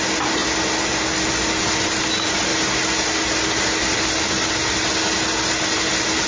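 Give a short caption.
Chicken pieces sizzling in a stainless steel frying pan.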